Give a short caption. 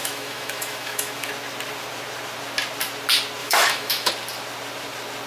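A few light clicks and knocks as a glass measuring cup is handled against the priming port of a small gas-engine centrifugal water pump before priming it.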